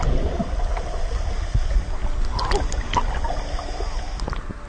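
Sea water heard through a camera held under and at the surface: a muffled low rumble with bubbling and scattered clicks of splashing, and a sharper splash near the end as the camera breaks the surface.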